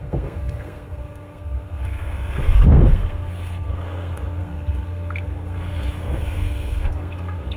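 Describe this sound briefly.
Ultrasonic fogponics system running.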